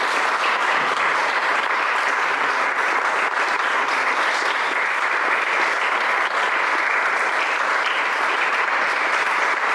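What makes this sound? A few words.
applause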